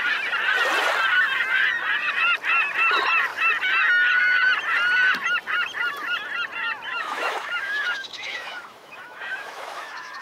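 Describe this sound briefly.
A large flock of birds calling, many short calls overlapping in a continuous clamour, with a few brief whooshes.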